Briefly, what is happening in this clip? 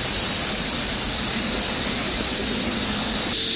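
A chorus of cicadas droning in one continuous high-pitched sizzle.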